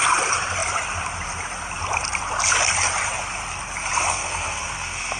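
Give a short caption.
Shallow seawater sloshing and splashing around a wader's hand and feet, with a few louder splashes, over a steady low rumble.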